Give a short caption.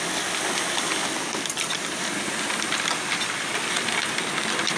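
HO scale model freight train of hopper cars rolling past, its wheels making quick irregular clicks on the track over a faint steady motor hum.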